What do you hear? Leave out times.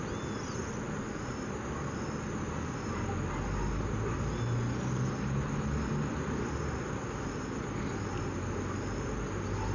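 River water rushing steadily over rocky rapids, with insects chirping in a regular high-pitched rhythm above it.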